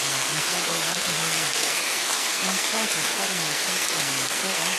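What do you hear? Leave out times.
Steady rain falling, with scattered sharp drop ticks. Underneath, a faint low voice speaks continuously, the subliminal affirmations masked by the rain.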